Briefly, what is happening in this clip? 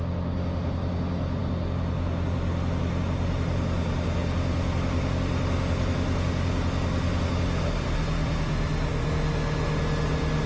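Diamond DA20 light aircraft's piston engine and propeller droning steadily in flight, heard from inside the cockpit.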